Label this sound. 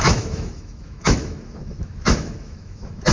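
naval gun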